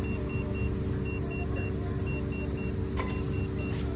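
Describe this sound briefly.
Car idling beside the open rear door, a steady low hum, with a faint high door-open chime beeping over and over.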